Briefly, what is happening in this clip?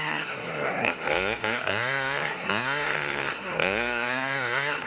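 Maestro mini two-stroke chainsaw running.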